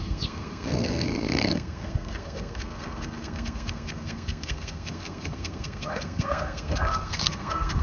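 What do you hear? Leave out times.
French bulldog breathing with snorting, snuffly breaths.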